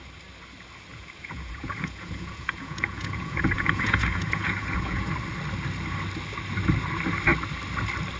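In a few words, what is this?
river rapids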